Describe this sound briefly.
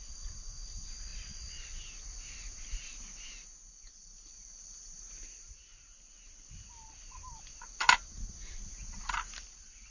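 Steady, high-pitched chorus of insects, crickets or cicadas, in the forest.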